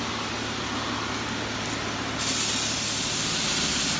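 Steady city traffic noise with a low, constant hum underneath.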